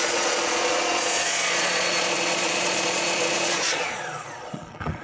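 DeWalt sliding compound miter saw running and cutting a 15-degree back bevel through baseboard trim. About three and a half seconds in, a click and then the blade spins down with a falling whine.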